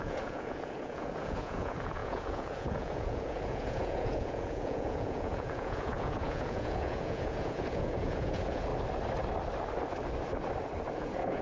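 Mountain bike riding over a bumpy, snow-covered dirt trail: a continuous rumble of tyres on the ground with the rattle and clatter of the bike over bumps.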